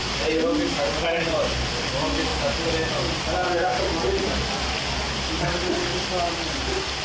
Descripción
Sonido Tónico: Lluvia, gente hablando
Señal sonora: Carros pasando y grito
Micrófono dinámico (Celular)
Altura 1.33 cm
Duración 3:13
Grabado por Luis Miguel Henao - Daniel Zuluaga Pérez
Región Andina, Colombia, September 2021